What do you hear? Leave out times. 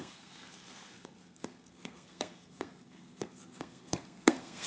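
Kitchen knife cutting through a baked pasticho (Venezuelan lasagna) in its baking pan.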